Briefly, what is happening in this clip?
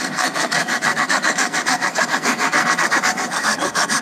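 A Silky Pocketboy folding saw cutting through a thin wooden pole in steady, rapid back-and-forth strokes.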